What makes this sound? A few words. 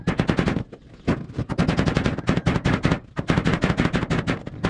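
roofing work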